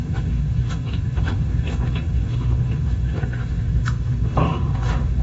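A person chewing a bite of fried pastry with the mouth closed, faint, with small wet mouth clicks.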